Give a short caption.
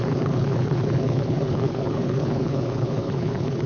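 Burya cruise missile's first-stage rocket boosters firing at launch. The sound starts suddenly and loudly with a harsh hiss.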